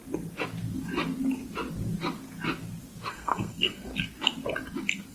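Close-miked chewing of a mouthful of chocolate cake, with short chews about three times a second.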